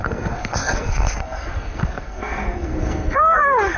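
Repeated thumps and knocks of a handheld camera bouncing on a trampoline, over a hubbub of voices in a big hall. A loud, high-pitched yell that rises and then falls comes near the end.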